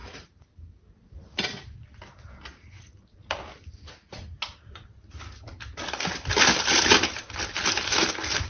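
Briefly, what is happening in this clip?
Aluminium foil crinkling and rustling as grilled fish are lifted off foil-lined trays, with a few short knocks.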